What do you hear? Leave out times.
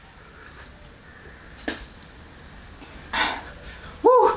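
A person sipping coffee from a paper cup.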